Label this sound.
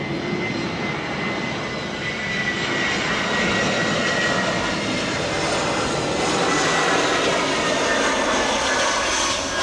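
airplane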